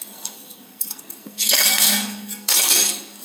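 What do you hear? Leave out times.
Stainless steel dishes clinking and scraping: a few light clinks.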